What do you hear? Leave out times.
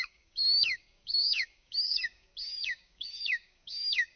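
Golden eagle chick begging.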